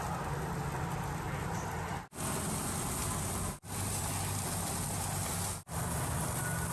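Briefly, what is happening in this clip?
Seasoned chicken pieces sizzling on a grill grate, a steady crackling hiss, broken by five short gaps.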